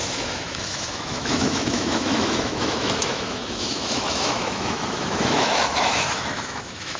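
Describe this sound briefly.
Wind rushing over a camcorder microphone, swelling and easing.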